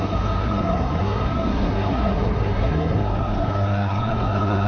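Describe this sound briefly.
UH-1Y Venom helicopter heard from inside the open-doored cabin: continuous rotor and turbine noise with a steady high whine. The tone of the noise shifts abruptly several times.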